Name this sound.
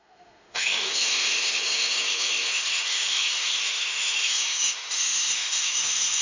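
hammer, angle grinder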